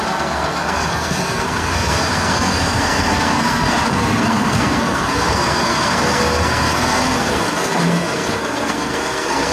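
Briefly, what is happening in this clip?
Side-loading garbage truck's diesel engine running, swelling in spells as it works the lifting arm.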